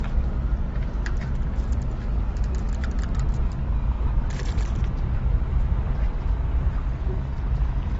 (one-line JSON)
{"title": "marina, Novigrad - squeaking sailing boat, ropes", "date": "2014-08-25 18:33:00", "description": "marina ambience, quiet afternoon, soft waves, wooden sailing boat, voices ...", "latitude": "45.32", "longitude": "13.56", "altitude": "18", "timezone": "Europe/Zagreb"}